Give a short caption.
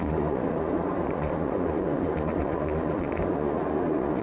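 Car engine and tyre noise heard from inside the cabin.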